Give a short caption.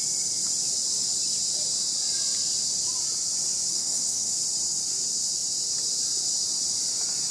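Chorus of insects in forest trees, a steady high-pitched drone that does not let up, with a few faint bird calls over it.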